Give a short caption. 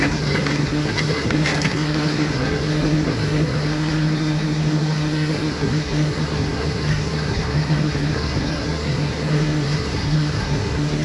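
A small fishing boat's motor running steadily under way at a constant pitch, with water rushing along the hull.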